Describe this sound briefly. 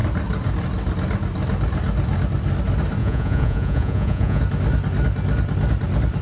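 Carbureted V8 engine of a 1975 Camaro race car running steadily and loudly through headers with clamp-on resonators, its exhaust now muffled from open headers.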